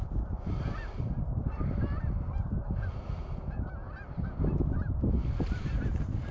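A flock of Canada geese honking: many short calls overlapping one another, over a steady low rumble.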